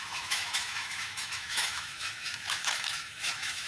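Scattered light clicks and rustles of hands handling plastic toy pieces: a Lego battery box and a toy railway signal.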